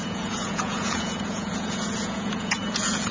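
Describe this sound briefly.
Steady low machine hum with a few light taps and rustles as cut corrugated cardboard pieces are handled.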